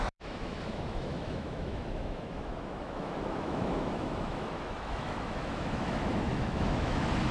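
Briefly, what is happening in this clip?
Ocean surf washing onto a beach, with wind buffeting the microphone.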